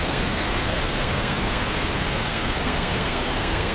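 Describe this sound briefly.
Steady, even hiss with nothing else: the noise floor of an open recording microphone, with a couple of tiny clicks.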